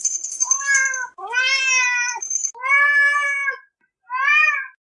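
A cat meowing four times in long, drawn-out meows, each rising and falling in pitch; the last one is shorter.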